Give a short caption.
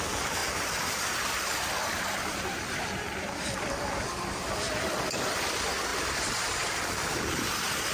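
Sea surf washing onto a sandy beach, swelling and ebbing, with wind buffeting the microphone.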